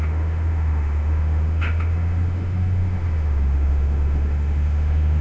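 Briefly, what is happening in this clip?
A steady low rumble.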